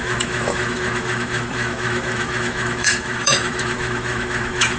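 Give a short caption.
A few sharp clinks of an eating utensil against a plate.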